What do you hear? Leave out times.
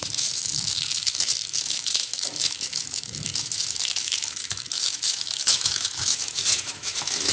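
Plastic wrapping on a mouse and rat glue board package crinkling and crackling as hands handle it.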